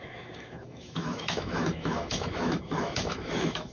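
Paper trimmer's scoring blade drawn along its track over cardstock, a few faint scraping strokes back and forth starting about a second in, scoring a fold line.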